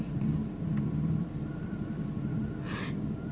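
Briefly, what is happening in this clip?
Car engine and tyre rumble heard from inside a slowly moving car, steady and low.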